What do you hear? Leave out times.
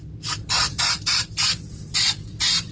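Aerosol can of 3M Super 77 spray adhesive hissing in about ten short bursts as it is sprayed onto the back of sandpaper.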